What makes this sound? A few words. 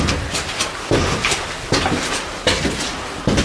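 footsteps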